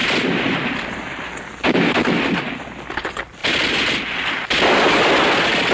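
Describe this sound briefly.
A sustained firefight.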